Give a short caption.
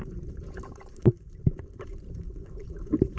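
Underwater sound picked up by a GoPro camera as a diver swims: a steady, low, muffled rush of water with irregular clicks and knocks.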